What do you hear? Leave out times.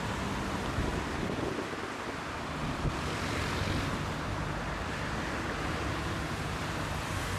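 City traffic hum and wind buffeting the microphone, mixed with the low, wavering engine drone of an excursion boat turning and pulling away on the canal.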